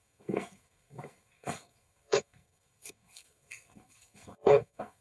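Darts thudding into a bristle dartboard: a handful of short, sharp knocks, the two loudest a little over two seconds in and near the end, with fainter taps between.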